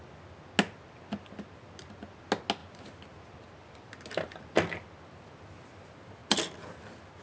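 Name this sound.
laptop parts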